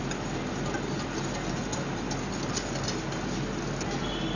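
Wire whisk stirring dry flour and powdered sugar in a glass bowl: soft scraping with faint scattered ticks over a steady low hum.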